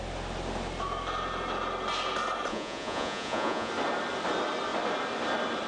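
Steady machinery noise of a hot-rolling section mill in operation, with a low hum in the first half that fades out, and a brief hiss about two seconds in.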